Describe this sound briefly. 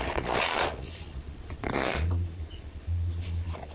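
Red plastic paste-texturing combs being handled: a few short scrapes and rustles.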